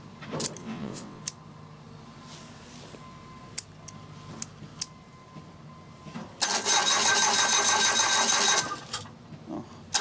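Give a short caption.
A few sharp clicks over a low hum.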